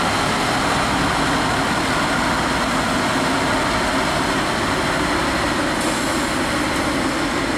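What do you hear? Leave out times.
Engine of a rail-mounted overhead-line maintenance vehicle running steadily as the vehicle rolls slowly along the track.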